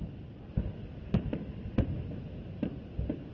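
Aerial fireworks shells exploding: a run of sharp bangs, irregularly spaced about half a second to a second apart, over a steady rushing background.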